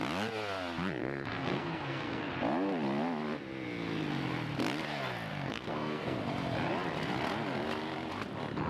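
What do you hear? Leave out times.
Motocross dirt bike engines revving hard as bikes race past one after another, pitch rising and falling with each throttle change and shift.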